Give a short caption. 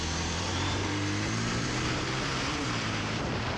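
Bajaj Pulsar 220F single-cylinder engine pulling under way.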